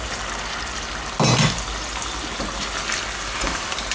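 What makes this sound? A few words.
cooking pan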